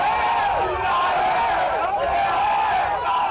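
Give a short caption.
A large crowd of protesters shouting and yelling together, loud and continuous, with many voices overlapping.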